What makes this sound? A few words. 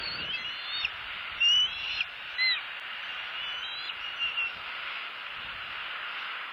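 eagle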